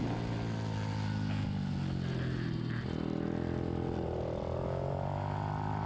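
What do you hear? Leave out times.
Several small 90 cc pitbike engines running at high revs during a race, overlapping at different pitches, with the pitch dropping and climbing again a few times.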